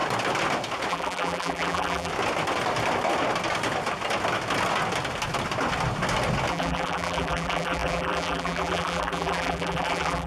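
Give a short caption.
Rain drumming steadily on a tin roof: a dense, even patter of countless drops on the metal.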